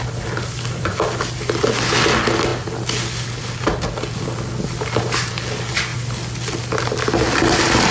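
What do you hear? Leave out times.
Soap-loaded kitchen sponge squeezed and scrubbed by hand in a sink full of suds.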